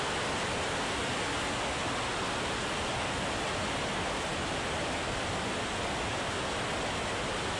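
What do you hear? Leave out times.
Steady rush of wind and turbine noise from an RC turbine jet in flight, picked up by a camera mounted on the model's nose.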